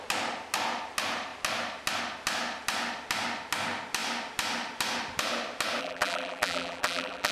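Hammer driving a poplar dowel pin into a workbench leg joint: a steady run of sharp blows, about two and a half a second, each with a short ring, as the pin sinks nearly flush.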